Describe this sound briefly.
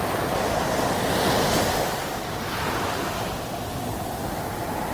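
Ocean surf.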